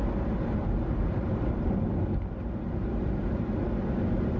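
Steady low rumble of a moving car heard from inside the cabin: road and engine noise with no distinct events.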